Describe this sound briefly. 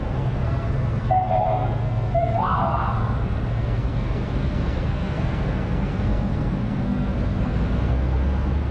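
Heavy rain falling.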